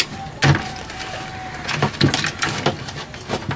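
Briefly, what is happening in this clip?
Wire-harness connectors being pulled one by one from the plug sockets on a CRT television's main circuit board: irregular sharp plastic clicks and knocks, about seven of them, with handling of the cables in between.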